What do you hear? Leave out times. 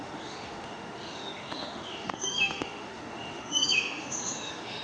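Birds chirping and calling in quick runs of short high notes, over a steady background hiss.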